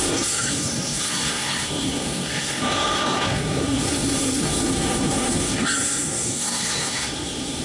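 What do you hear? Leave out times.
20 kW fiber laser cutter cutting thick carbon steel: a steady loud hiss of the cutting jet.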